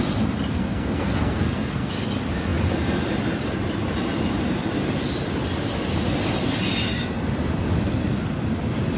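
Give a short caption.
Double-stack intermodal well cars rolling past.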